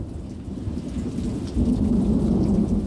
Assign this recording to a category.
Soundscapes > Nature